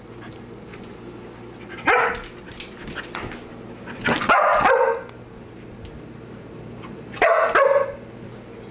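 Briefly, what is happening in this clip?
Samoyed puppy barking repeatedly, often two barks close together.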